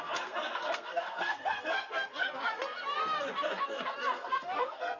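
Audience laughing, many voices overlapping, with the host laughing into a handheld microphone.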